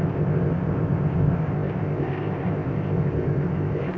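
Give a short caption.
Motorcycle engine running steadily while riding, with road and wind noise.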